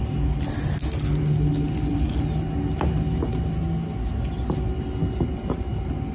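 Jewelry being handled: a metal-chain necklace with glass beads clinks and rattles against itself and the cloth-covered table. There are a few sharp clicks, the loudest about two and a half seconds in, and softer ones near the end.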